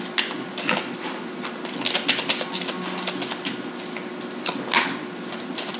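A deck of tarot cards being shuffled by hand: a faint, quick patter of small card clicks and flutters, with one sharper snap about five seconds in.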